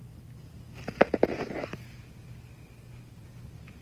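A quick run of sharp clicks and rustling, under a second long, starting about a second in: taps and handling of the recording device. A faint low hum runs underneath.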